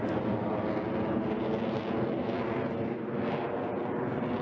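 Loud, steady noise of jet aircraft engines from an air show flight.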